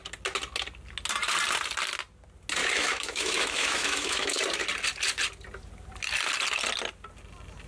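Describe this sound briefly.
Boiled snails in their shells poured from a metal strainer onto a metal tray, the shells clattering against the tray and each other in three runs of dense clicking.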